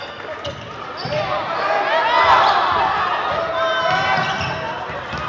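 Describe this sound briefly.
Basketball dribbling and bouncing on a hardwood gym floor amid players' and spectators' shouting voices, echoing in a large hall.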